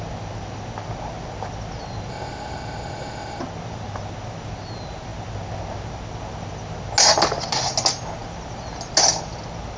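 Steel practice longswords clashing in sparring: a quick flurry of sharp, ringing blade-on-blade clashes about seven and a half seconds in, then one more clash about two seconds later, over a steady low hum.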